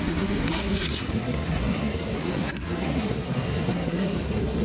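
Steady wind rumbling on the microphone over surf noise, loudest at the low end, with a few faint clicks about a second in.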